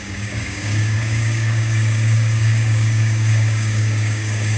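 Jet ski engine running at speed, a steady low drone, with wind and water spray rushing past. The drone dips briefly at the start and holds steady from about a second in.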